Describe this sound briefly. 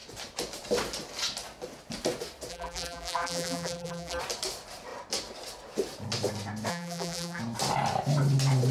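Dogs playing on a hard floor: quick clicks and scuffles throughout.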